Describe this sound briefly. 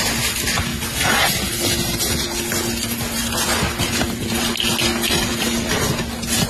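Large dogs moving through snow among fallen branches: scattered soft crunches of paws in snow and small snaps of twigs, with a faint steady hum underneath.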